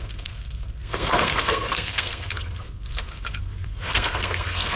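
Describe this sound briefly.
Dry dead branches crackling, snapping and rustling as they are broken off a fallen tree and dragged free.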